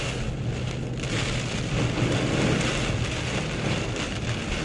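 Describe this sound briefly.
Floodwater spraying and splashing over a vehicle as it drives through a flooded road, over a steady low engine hum.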